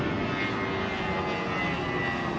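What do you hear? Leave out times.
Airbus A320-family jet airliner climbing out overhead just after take-off: a loud, steady jet engine rumble with faint whining tones that slowly fall in pitch as it passes.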